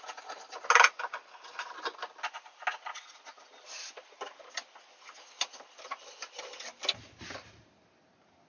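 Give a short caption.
Wooden drawers of a teak sideboard slid back into their openings and pushed shut.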